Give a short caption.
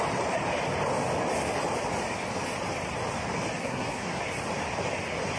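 Electric locomotive horn of a push-pull Rajdhani Express sounding a long multi-tone blast as the train approaches at speed.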